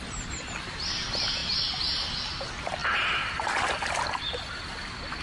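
Tidal mudflat ambience: a bird chirps four times in quick succession about half a second in, over a thin steady high tone. About two and a half seconds in there is a short splash of water as mudskippers scuffle in a shallow pool.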